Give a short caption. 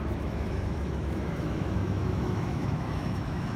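Low, steady engine rumble of motor traffic.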